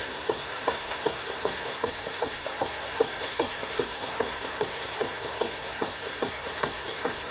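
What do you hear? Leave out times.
Model live-steam engines running. First a small horizontal mill engine belt-driving a little generator makes a fast, even clatter.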